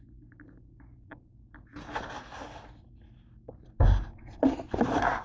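Handling noise of a hand-held camera being carried and set down on a table: a rustle, then two loud thuds and more rustling and scraping as it comes to rest.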